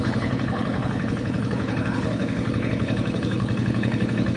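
A steady low motor drone, with a few faint short chirps over it.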